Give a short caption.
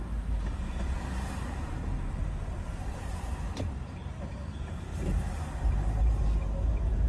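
Low, steady rumble of a slow-moving car's road and engine noise, swelling louder a couple of times.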